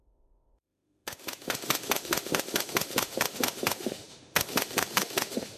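Suppressed BCM 11.5-inch short-barreled AR rifle fired rapidly with an AAC suppressor, a fast string of shots at about six a second. It pauses briefly and fires a shorter string, then a single last shot near the end.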